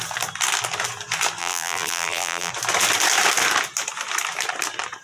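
Clear plastic packaging and a plastic shower curtain crinkling and rustling as they are handled, with a dense crackle that dies down about four seconds in.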